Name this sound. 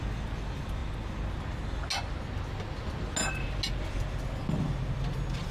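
dishes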